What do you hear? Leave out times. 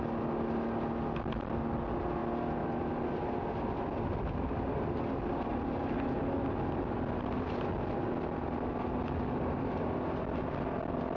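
Nissan Skyline rally car's engine heard from inside the car, pulling hard on a gravel stage.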